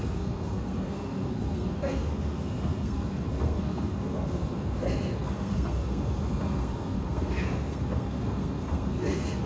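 Steady gym background noise: a continuous low rumble with voices in the background and a few brief sharp sounds about every two to three seconds.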